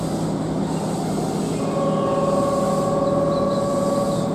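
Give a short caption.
Keihan Main Line electric train at the station, a steady rumble throughout.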